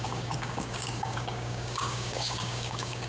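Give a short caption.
French bulldog eating from a ceramic bowl: irregular small clicks and clinks as her teeth and the food knock against the bowl, with chewing and licking in between.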